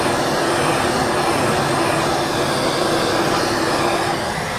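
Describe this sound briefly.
Kitchen blowtorch flame hissing steadily as it caramelizes the crystal-sugar topping of a crema catalana.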